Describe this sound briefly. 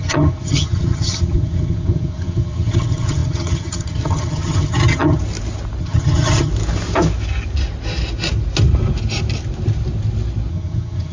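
Yellow-headed water monitor eating quail eggs: a handful of sharp crunches and clicks at irregular intervals over a low steady rumble.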